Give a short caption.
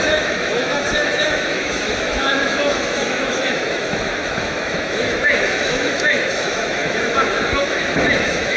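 Steady hubbub of a boxing crowd in a hall, with scattered shouts and a few short, sharp knocks.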